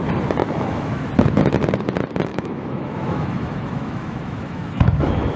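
Fireworks display: two sharp booms of bursting shells about one and a half seconds in and near the end, the first followed by a couple of seconds of crackling. Just after the second boom a long whistle starts and falls slightly in pitch.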